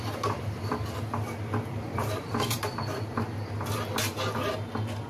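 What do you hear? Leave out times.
Steel spoon stirring a runny cornflour batter in a steel pan.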